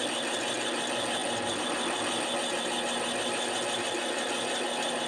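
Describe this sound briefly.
Harbor Freight mini lathe running steadily under power, its motor and drive giving a constant whine with several fixed tones while a cut is fed by hand.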